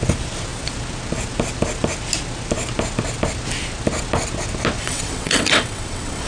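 White colored pencil flicking quick short strokes on cardstock: a run of faint, irregular scratchy ticks. Two louder sharp taps near the end as the pencil is set down.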